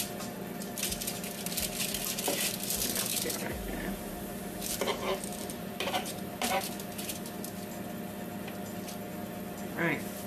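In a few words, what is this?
aluminium foil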